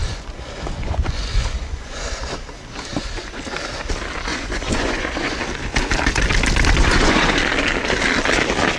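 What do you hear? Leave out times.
Mountain bike riding down a snowy path: the tyres crunch over snow and the bike rattles.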